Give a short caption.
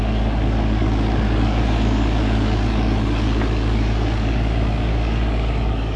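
Takeuchi TB325R mini excavator's diesel engine running at a steady pitch as the machine digs and moves soil with its bucket.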